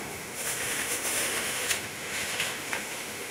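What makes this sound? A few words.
packaging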